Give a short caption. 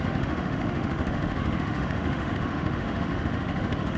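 Single-cylinder diesel engines of two-wheel power tillers, a Kubota ZT155 among them, running steadily under load as the tillers pull cultivators through a flooded rice paddy.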